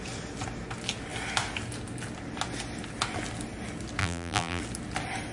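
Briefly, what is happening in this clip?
Plastic potato masher mashing avocado in a clear plastic bowl.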